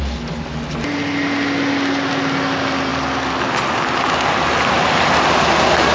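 Pickup truck engine humming. Then the truck drives past towing a camper trailer, its engine and tyre noise growing louder as it approaches.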